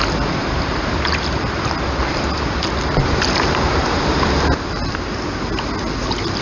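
Kayak paddling on calm canal water: soft paddle splashes and drips over a steady wash of water noise. A low rumble under it drops away about four and a half seconds in.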